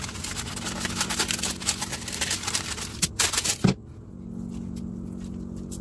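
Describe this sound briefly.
Parchment paper crinkling as it is pressed into a round metal cake pan.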